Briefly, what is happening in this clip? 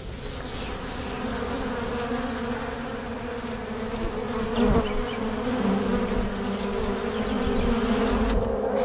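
Honeybees buzzing.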